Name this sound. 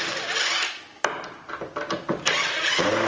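cordless drill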